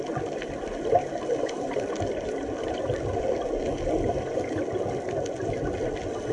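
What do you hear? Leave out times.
Underwater ambience recorded by a submerged camera: a steady crackling hiss with irregular low rumbles and thuds.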